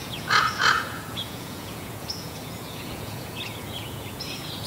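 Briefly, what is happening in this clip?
Birds chirping and calling, with many short high chirps throughout.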